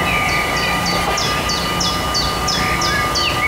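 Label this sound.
bird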